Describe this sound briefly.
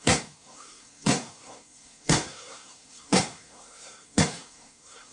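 12oz boxing gloves punching a punch bag.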